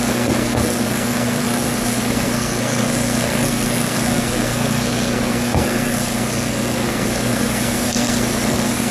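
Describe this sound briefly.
Electric animal clippers running steadily with a low buzz while cutting through matted cat fur, with a few short knocks scattered through.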